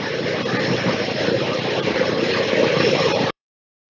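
Steady rushing noise with no words in it, on a live stream's audio feed. It cuts off suddenly about three and a half seconds in as the stream ends.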